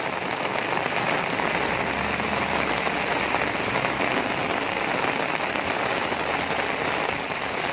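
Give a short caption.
Heavy rain falling on an umbrella held overhead: a steady, dense hiss of drops that does not let up.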